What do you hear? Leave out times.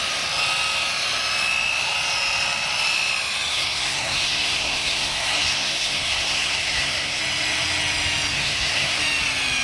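Electric drill driving a headlight-restoration sanding disc against a plastic headlight lens: a steady motor whine with the scuff of the disc on the plastic.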